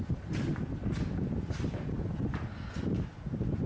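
Footsteps and shuffling on a stage floor, about five short knocks at uneven intervals over a steady low rumble of room and microphone noise.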